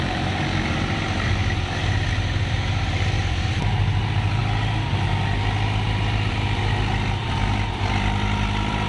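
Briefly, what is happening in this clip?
Swaraj 735 tractor's three-cylinder diesel engine running under load, pulling a loaded trailer through mud. Its pitch steps up and down several times as the revs change.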